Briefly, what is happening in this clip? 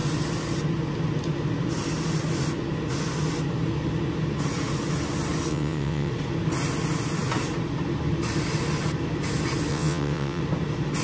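Airbrush spraying paint in repeated short bursts of hiss.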